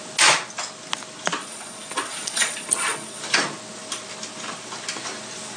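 A single sharp knock, then a few quieter clicks and short rustles, over a faint steady hum.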